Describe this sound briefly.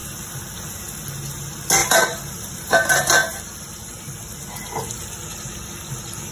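Maida puri (luchi) deep-frying in hot oil in a kadai: a steady sizzle while it is gently pressed down with a wire-mesh skimmer to make it puff. A few sharp clinks of metal utensils break in.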